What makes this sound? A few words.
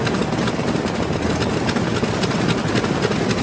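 aircraft engine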